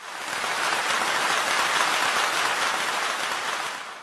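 A dense, steady rain-like hiss that starts suddenly, swells over about half a second and fades out near the end.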